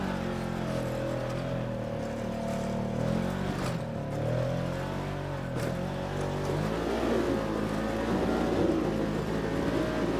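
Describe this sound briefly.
Polaris RZR side-by-side's engine running under load while climbing a rutted dirt trail, its pitch rising and falling with the throttle.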